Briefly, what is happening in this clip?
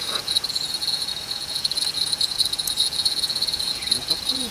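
Fishing reel's drag buzzing steadily as a hooked catfish on a run pulls line off the spool. The buzz starts suddenly after a click.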